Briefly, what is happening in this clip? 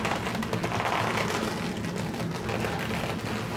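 Thin leather glove rubbing and pressing against a leather shirt, giving a leather creaking and crinkling.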